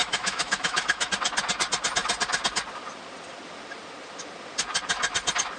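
Hand hammer striking metal on the horn of an anvil in a fast run of light, even blows for nearly three seconds. After a short pause, another quick run of blows comes near the end.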